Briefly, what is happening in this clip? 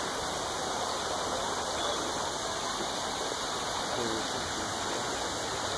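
Steady rush of running water at a swimming pool.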